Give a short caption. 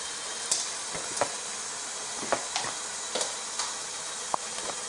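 Meccano model crawler tractor driving along under power: its electric motor and gear train run with a steady whine and hiss, while the steel track links click and clatter against the wooden floor.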